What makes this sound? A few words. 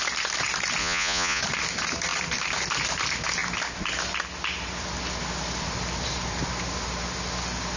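applause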